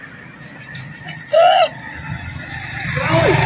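A brief loud vocal call about halfway through, then the low rumble of a vehicle approaching on the road, growing steadily louder near the end.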